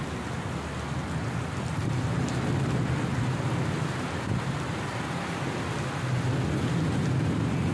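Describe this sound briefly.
Steady heavy rain falling on brick paving, with a low rumble underneath that swells and fades.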